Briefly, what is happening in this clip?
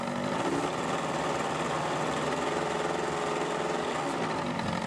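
RR258 twin-cylinder model-aircraft engine with belt-drive reduction, turning a four-blade P-51-style scale propeller, being run up on a test stand.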